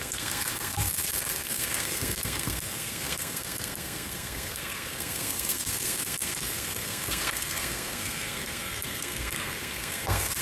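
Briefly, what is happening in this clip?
Breadcrumb-coated zucchini sizzling as it fries in shallow oil in a pan.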